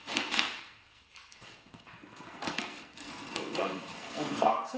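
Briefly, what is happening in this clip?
Cardboard shipping box being opened by hand: packing tape tearing and cardboard flaps rustling and scraping in short irregular bursts.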